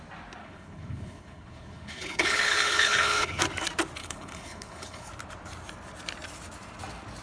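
RG-P80B thermal receipt printer printing its settings page: a burst of motor whine and paper feed lasting a little over a second, starting about two seconds in, followed by a few light clicks.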